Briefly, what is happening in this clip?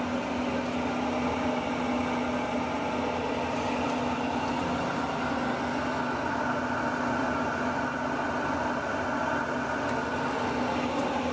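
Industrial centrifugal blower running steadily: an even, loud hum with one strong low tone over a rush of air.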